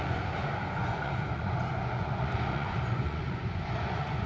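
Steady low rumble of jet airliner engines.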